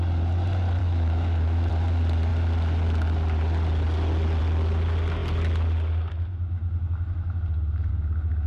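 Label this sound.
truck engine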